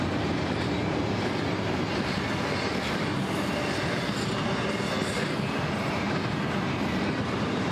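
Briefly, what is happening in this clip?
Steel wheels of double-stack intermodal well cars running steadily past on the rails: a loud, even rumble with scattered light clicks.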